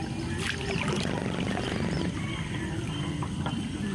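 Water dripping and trickling as hands pull a fish from a gill net in shallow paddy water. There is a sharp click just under a second in, and about a second later a short, rapid buzzing rattle.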